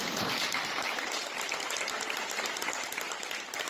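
Audience applause, many hands clapping together, loudest just after it starts and then steady.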